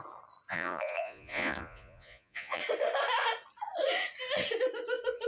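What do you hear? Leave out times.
Human laughter in repeated short bursts, with breathy giggles between them.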